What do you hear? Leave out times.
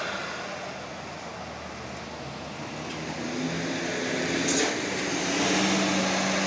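Tour bus diesel engine pulling hard up a steep hill.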